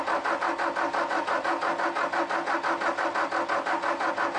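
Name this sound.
diesel engine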